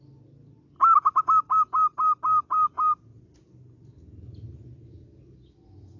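Zebra dove (perkutut) singing: a quick run of about ten short, clipped cooing notes over two seconds, starting about half a second in.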